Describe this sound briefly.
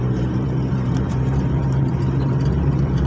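Engine and road noise heard from inside a crowded jeepney's passenger cabin, a loud steady drone.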